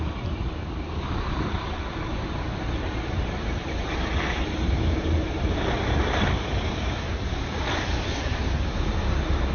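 Wind rumbling on the microphone over a steady outdoor hiss, which swells briefly three times in the second half.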